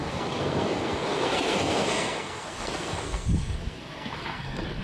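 Small waves washing on a sandy shore, with one louder wash swelling up and fading about one and a half seconds in.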